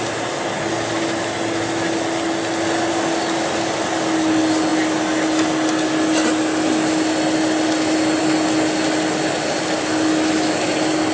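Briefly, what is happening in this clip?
Inside the cabin of a Boeing 747-400 during taxi: a steady whine from its GE CF6-80C2 turbofan engines at low power over a constant hiss of airflow and cabin noise.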